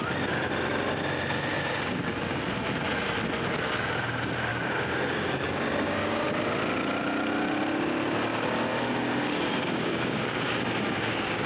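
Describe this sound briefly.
Yamaha T-Max maxi-scooter's parallel-twin engine heard from on board while riding, its note slowly rising and falling as it speeds up and slows. A steady rush of wind and road noise runs under it.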